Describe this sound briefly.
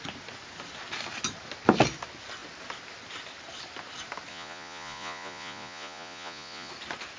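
Hand work on a workbench: scattered light knocks and clicks.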